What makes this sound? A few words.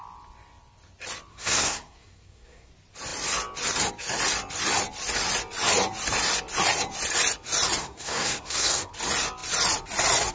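crosscut saw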